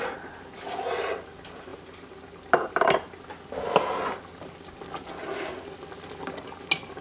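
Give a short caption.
A metal utensil scraping a pot and clinking against glass canning jars while thick balsamic onion jam is spooned into half-pint jars, in short scattered scrapes with a few brief ringing clinks.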